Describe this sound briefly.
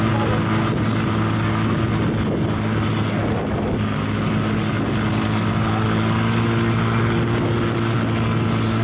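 Portable fire pump engine running flat out at a steady pitch, a constant loud drone while it drives water through the charged hoses to the nozzles. Voices shout over it.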